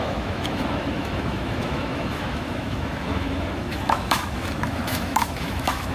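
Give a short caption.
Small rubber handball being struck by hand and smacking off a concrete wall and pavement during a one-wall handball rally.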